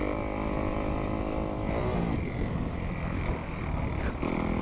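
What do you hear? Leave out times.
Kawasaki KX250 dirt bike engine ridden hard.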